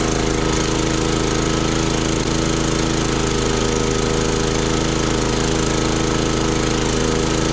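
Champion 3400 dual-fuel inverter generator running steadily in eco mode, loaded by a 13,500 BTU RV air conditioner that it keeps running without trouble.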